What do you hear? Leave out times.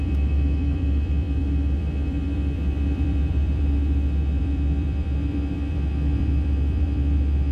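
Airliner engine noise heard inside the passenger cabin in flight: a steady low rumble with a constant droning hum and a slightly wavering tone above it.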